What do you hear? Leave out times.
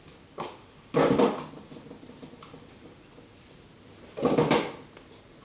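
A half-face respirator mask and its straps being handled and fitted: a handful of short rustles and knocks.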